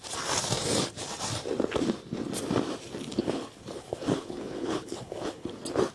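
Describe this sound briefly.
Close-miked crunching of matcha-powdered frozen ice.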